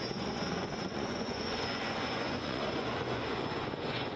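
Erickson S-64 Air-Crane firefighting helicopter flying overhead: a dense rotor chop with a steady high turbine whine over it.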